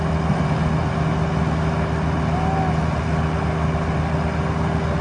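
Diesel engines of two tractors, one a Sonalika, idling steadily while hitched for a tug-of-war.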